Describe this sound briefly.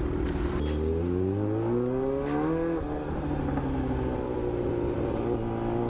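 Kawasaki Z900's inline-four engine under way. It holds a low steady note.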